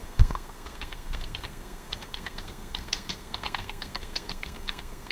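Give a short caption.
Computer keyboard typing: a run of quick key clicks.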